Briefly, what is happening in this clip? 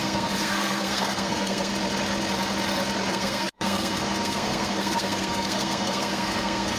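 Wood lathe motor running with a steady hum while a hand-held turning gouge cuts the spinning wood blank.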